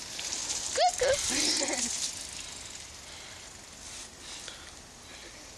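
A person's short vocal cry with a sharply rising pitch about half a second in, followed by a few weaker voice sounds and a brief rustle; then only faint outdoor background.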